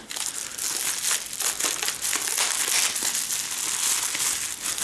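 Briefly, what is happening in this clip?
Plastic bubble wrap crinkling as it is unwrapped and crumpled by hand.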